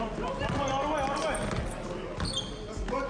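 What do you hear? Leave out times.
Basketball being dribbled and bouncing on a hardwood gym floor in irregular thuds during a pickup game, with players' shouts and chatter ringing in the large hall.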